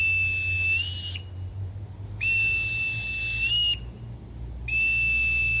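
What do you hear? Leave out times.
Boatswain's pipe (bosun's call) piped in three long, steady high notes, each ending with a quick upward flick in pitch; the third note is held longest.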